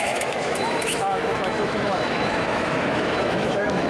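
Background babble of voices in a large hall, with a few sharp clicks in the first second or so from the foil exchange: blades striking and feet landing on the metal piste.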